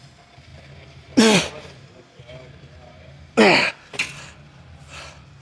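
A man's two loud, forceful exhales about two seconds apart, each with a voiced sound falling in pitch, followed by a few fainter breaths.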